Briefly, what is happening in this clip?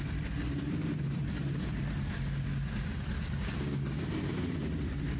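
Motorcycle engine running at low speed while being ridden, a steady low exhaust note whose pitch rises and falls a few times with the throttle.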